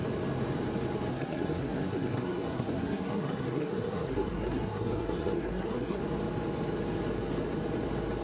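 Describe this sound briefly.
Grumman single-engine light airplane's piston engine and propeller running steadily, heard inside the cabin during the final approach to land.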